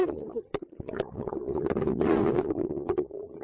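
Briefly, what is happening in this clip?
Water sloshing and splashing around a camera in a waterproof case as it moves underwater and up to the surface, heard muffled, with many sharp clicks over a steady hum.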